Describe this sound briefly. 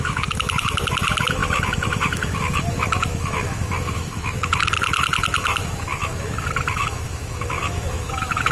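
Frogs calling.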